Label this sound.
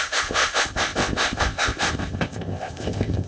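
bucket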